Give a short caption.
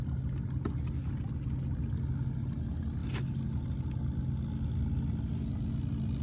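An engine running steadily with a low hum.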